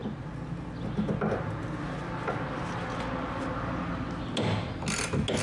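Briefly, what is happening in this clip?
18 mm ratcheting wrench clicking as it backs off the lower nut of a front stabilizer link.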